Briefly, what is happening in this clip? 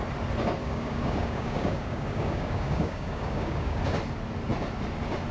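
Inside a JR West 413-series AC/DC electric multiple unit coasting through a dead section: a steady running rumble with wheels clicking over rail joints a few times.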